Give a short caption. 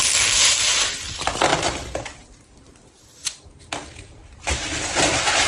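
Foam packing peanuts being squeezed and crushed in a fist close to the microphone, on and off.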